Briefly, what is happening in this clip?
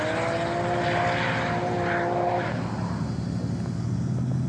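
Drift cars' engines revving hard.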